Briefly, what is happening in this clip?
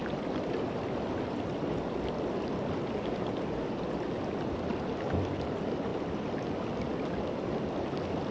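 Shallow creek running steadily over rocks and stones, a constant rushing of water with no breaks.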